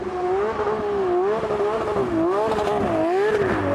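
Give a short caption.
Lamborghini Aventador's V12 engine running under throttle as the car drifts on a wet track.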